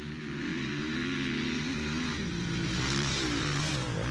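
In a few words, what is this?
dirt bike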